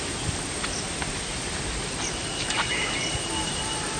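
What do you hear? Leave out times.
Rural pond-side ambience: a steady high insect drone with a few short bird chirps over it, and a couple of faint ticks.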